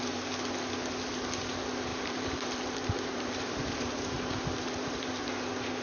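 Chopped ginger and garlic sizzling in a little hot refined vegetable oil in a kadai, stirred with a spatula: a steady hiss with scattered small crackles.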